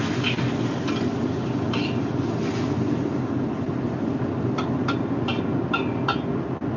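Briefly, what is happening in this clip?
Metal spatula clinking and scraping against a wok while stir-frying, in short spells of a few strokes, over a steady low hum.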